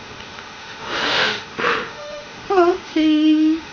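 Angry tabby cat hissing twice, then giving a short wavering yowl and a steadier low yowl.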